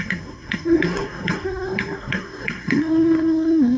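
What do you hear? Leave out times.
A woman humming a slow tune with her mouth closed.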